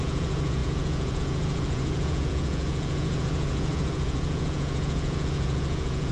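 Helicopter engine and rotor running steadily: a constant low hum under an even rushing noise.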